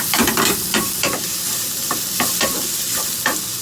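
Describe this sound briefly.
Chopped onion sizzling in hot oil in a frying pan while a wooden spatula stirs it, with many short taps and scrapes of the spatula against the pan over a steady hiss.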